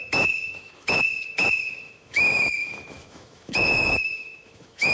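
Police whistle blown in about six short, sharp blasts, each a single shrill note that starts abruptly and fades, spaced irregularly.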